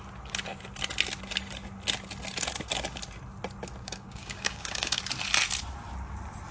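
Foil coffee sachet crinkling as instant cappuccino powder is shaken out of it into a ceramic mug, with many small crackles and light taps. It stops about five and a half seconds in.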